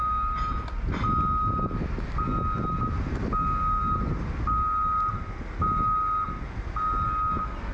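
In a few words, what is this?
reversing alarm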